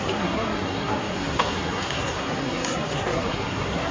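Steady city street background noise of distant traffic, with a few faint clicks.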